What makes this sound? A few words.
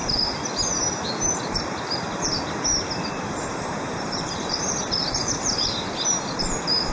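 songbird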